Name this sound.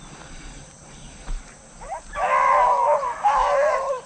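beagle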